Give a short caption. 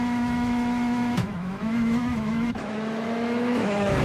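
Ford Fiesta rallycross car's turbocharged four-cylinder engine revving hard, its pitch rising and falling repeatedly through drifts, with tyres squealing. The sound changes abruptly several times as the shots cut.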